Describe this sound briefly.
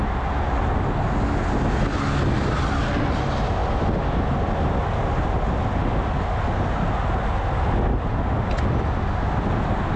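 Steady wind rush over the microphone of a moving road bicycle, mixed with the tyre and engine noise of expressway traffic passing alongside.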